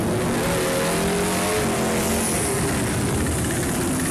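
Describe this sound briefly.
A crowd of vintage motorcycle engines running together, loud and continuous, with several bikes revving up and down as they pull away onto the track.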